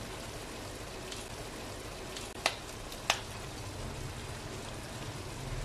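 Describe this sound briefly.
Chana pulao simmering in an aluminium pot on a gas stove, a faint steady bubbling as its liquid cooks down.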